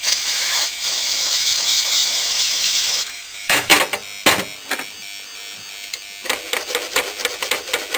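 Aerosol flux remover sprayed onto a circuit board: a steady hiss for about three seconds, then a few sharp knocks as things are handled. From about six and a half seconds in, a toothbrush scrubs the flux off the board in quick scratchy strokes.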